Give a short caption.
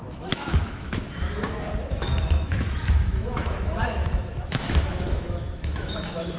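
Badminton rally in a large gym hall: sharp knocks of rackets striking the shuttlecock and of footfalls on the wooden floor.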